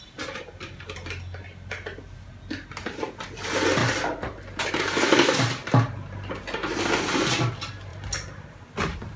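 Handling noise as a ring light's power cable is plugged in and moved about: a string of clicks and knocks, with two longer stretches of rustling and scraping around the middle.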